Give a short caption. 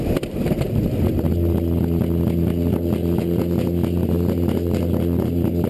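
Rally car engine pulling hard through the gears, the revs climbing and dropping at each shift again and again.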